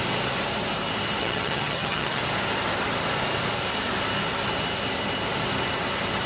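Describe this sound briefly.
Steady jet turbine whine and rush from Air Force One, a Boeing VC-25A (747), running while parked, with a thin high whistle over an even rushing noise.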